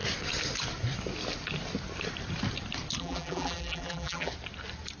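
A person biting into a ripe fruit and chewing it: one loud bite just after the start, then scattered soft chewing clicks.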